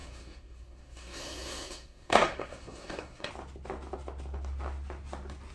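Stack of cardboard target cards being picked up and handled: a short rustle of card, then one sharp knock about two seconds in, followed by light taps and clicks as the cards are shuffled in the hands.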